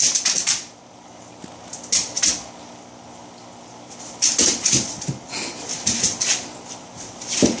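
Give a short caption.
A plastic bag crinkling and rustling in several short bursts as dogs push it around on the floor, with quieter stretches in between.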